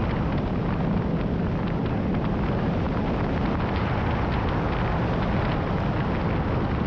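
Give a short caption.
Steady wind rush and road noise from a vehicle-mounted action camera travelling at highway speed on a wet road, with a low, even drone underneath.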